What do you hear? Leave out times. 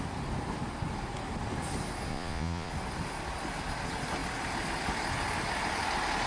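Class 165 Turbo diesel multiple unit running slowly alongside the platform. Its underfloor diesel engines give a steady rumble mixed with wheel and rail noise.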